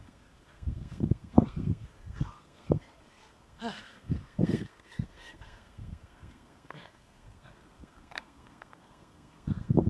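A man's hard, ragged panting and grunting breaths during an all-out sprint on sand. The breaths come in irregular bursts, loudest about three and a half to four and a half seconds in and again around nine and a half seconds in.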